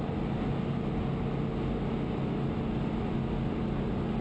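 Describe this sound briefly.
BMW E28's S62 4.9-litre V8 heard from inside the cabin at motorway speed.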